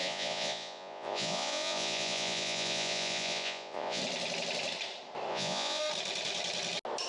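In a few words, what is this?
impact wrench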